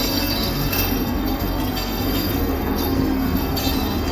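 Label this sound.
toy ball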